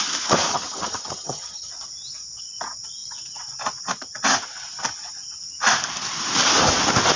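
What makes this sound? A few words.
palm fronds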